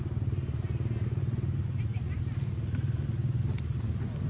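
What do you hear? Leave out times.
Steady low rumble of distant motor traffic, with a few faint short chirps scattered through it.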